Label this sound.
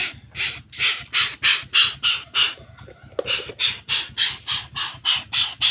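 bird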